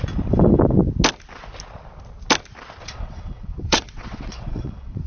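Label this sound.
pistol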